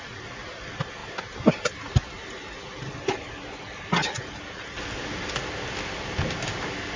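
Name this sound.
cassette deck parts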